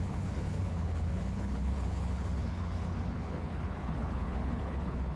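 1949 Cadillac Series 62 convertible's 331 cubic-inch V8 running quietly as the car drives slowly with the top down, heard as a steady low rumble of engine and road.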